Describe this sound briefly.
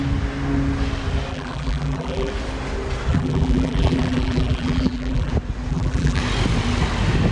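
Street ambience.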